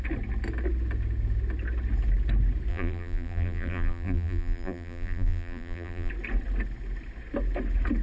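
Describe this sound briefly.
Outboard motor on a small motorboat running at low speed as the boat manoeuvres. It makes a steady low rumble, with a few sharp knocks along the way.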